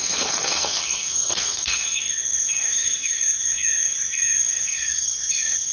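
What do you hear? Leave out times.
Forest ambience.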